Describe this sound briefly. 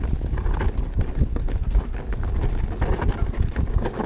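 ProPain Ekano 2 CF mountain bike ridden down a rocky trail: a continuous rapid clatter of tyres, suspension and drivetrain knocking over rocks, with wind rumbling on the camera's microphone.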